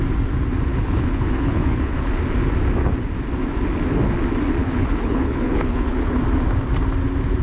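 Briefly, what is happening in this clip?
Electric scooter riding along a street: steady wind and road rumble on the handlebar-mounted microphone.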